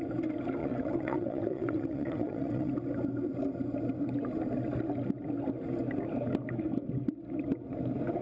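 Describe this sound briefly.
Underwater wet-welding arc, stick welding under water, buzzing and crackling steadily as heard through the water, with bubbles gurgling.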